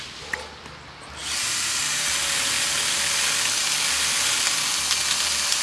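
A power saw starts about one and a half seconds in and runs steadily, cutting through a tree limb.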